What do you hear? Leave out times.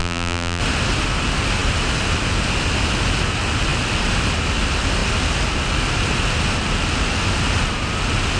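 Room tone.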